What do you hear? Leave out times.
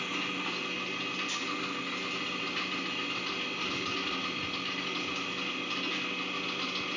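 Electric wood planing machine running, its cutter head planing a long timber that is fed through.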